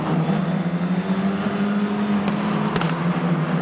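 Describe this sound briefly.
Race car engines, Formula 4 single-seaters among them, running at speed on a circuit as cars pass one after another.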